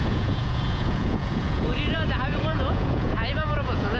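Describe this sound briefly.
Motorcycle riding along at a steady speed: a constant low engine hum under heavy wind noise buffeting the microphone.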